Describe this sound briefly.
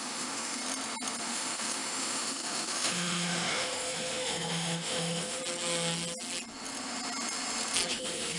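A Proxxon vibrating power carver buzzing as its small chisel scrapes a spiral groove into a wooden rod, with a dry rasping of wood.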